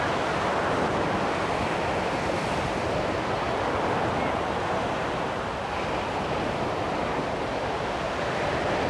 mono-atmo-mkh60-2
mono fisherman village